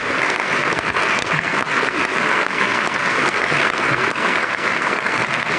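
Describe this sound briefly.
Large concert-hall audience applauding steadily.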